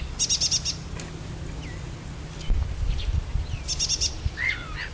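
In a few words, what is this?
bird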